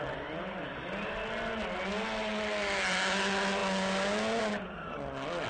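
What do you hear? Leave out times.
Ford Fiesta rally car drifting, its engine revved hard with the pitch wavering up and down under the throttle, over loud squealing, skidding tires.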